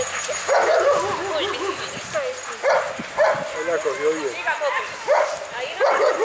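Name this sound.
dog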